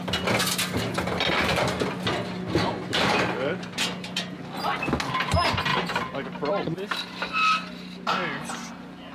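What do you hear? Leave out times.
Steel clanks and rattles of a manually operated Arrowquip Arrowlock 88 Series cattle squeeze chute as its headgate and squeeze are worked to catch a cow.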